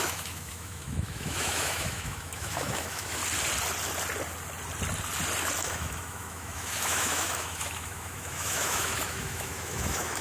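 Small waves washing up and draining back on a sandy beach, the noise rising and falling every second or two, with wind rumbling on the microphone.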